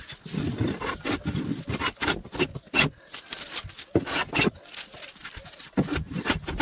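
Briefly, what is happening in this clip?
Hand work on wood: rough rubbing or scraping strokes on wood, mixed with many sharp knocks and clicks.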